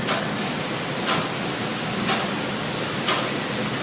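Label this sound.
clock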